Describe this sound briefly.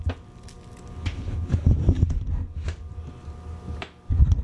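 Laundry being switched between front-loading washer and dryer: clothes rustling and dragging out of the drum, with knocks and bumps from the machine doors.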